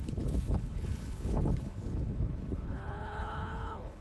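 Clear plastic bale wrap and cut plastic strapping being pulled and handled, a crackling rustle with two louder bumps in the first half. About three seconds in, a steady held vocal note about a second long, like a drawn-out hum, that stops at the end.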